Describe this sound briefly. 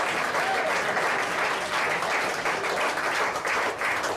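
Concert audience applauding.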